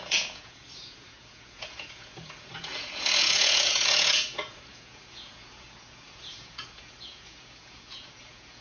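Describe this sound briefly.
Circular sock machine worked by hand: intermittent metallic clicks and rattles from the needles and cam.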